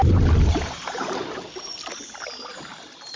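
The tail of a crowd cheering with a held whistle, cut off about two-thirds of half a second in by a deep whoosh-thump, which trails off into a fading airy hiss with faint high chiming tones: an editing transition sound into the channel's end card.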